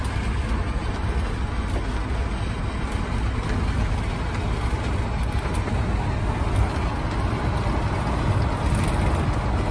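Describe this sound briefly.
Cabin noise inside a camper van cruising on a motorway: a steady low rumble of engine and tyres on the road.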